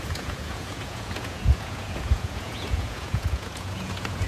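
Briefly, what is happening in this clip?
Light rain falling, faint and steady, with scattered small drop ticks and a few soft low thumps.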